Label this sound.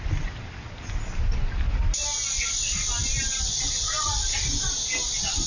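cicada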